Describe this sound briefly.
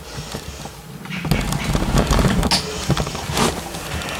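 Camera handling noise: irregular small knocks and rubbing as the camera is pressed against hair and moved about.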